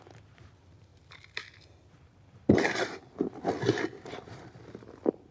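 Hand scoop digging into loose potting mix in a plastic basin: a run of short scraping, crunching strokes, with a sharp knock about two and a half seconds in.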